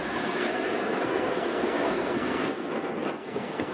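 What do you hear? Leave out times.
Airliner's engines rumbling loud and deep as it passes.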